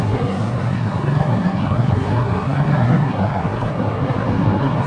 Reuterstrasse: Balcony Recordings of Public Actions - Noise Protest Day 08
Instead of the large protest around renting policies/evictions etc. that was planned for today, the protest moved online plus it went acoustic through a call to make noise on the balconies and at the windows, as people are staying home.
While recording this from my balcony again, I had the window of the other room open where a live streamed concert of Bernadette LaHengst was playing. Her singing and the birds and the church bells at 6 pm were initially louder than the little banging that starts, but towards the end, more people join with banging and rattles.
Sony PCM D100